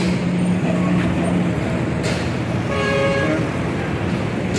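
Road traffic running steadily, with a vehicle horn giving one short toot about three seconds in.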